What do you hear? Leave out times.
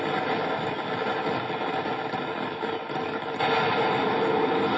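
Continuous loud roar of a massive fireworks depot explosion, heavy and noisy.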